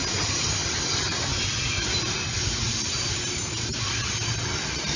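A train rolling past: a steady rush of wheels on rail with faint high squealing tones, and a sharp click about four seconds in.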